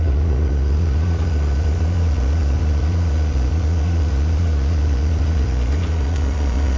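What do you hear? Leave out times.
Kubota BX25 subcompact tractor's three-cylinder diesel engine running steadily while the backhoe digs.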